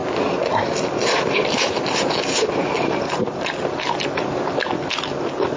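A person biting into and chewing a crispy fried breaded chicken cutlet, close to a clip-on microphone. Many short, sharp crunches follow one another all through.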